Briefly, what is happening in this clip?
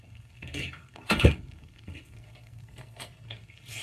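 Nail gun firing nails into a wooden board on the wall.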